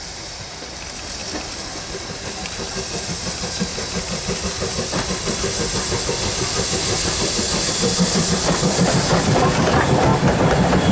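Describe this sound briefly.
Chichibu Railway steam locomotive C58 363 approaching and passing at work.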